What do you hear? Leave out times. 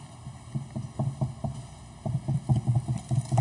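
Glass jar filled with golf balls, marbles and sand being handled and jostled on a table: a run of soft, irregular knocks and taps.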